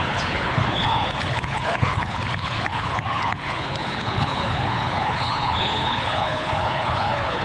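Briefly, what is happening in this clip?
Busy volleyball hall din: many overlapping voices of players and spectators, short sneaker squeaks on the sport court, and scattered thuds of volleyballs being hit and bounced, all echoing in a large hall.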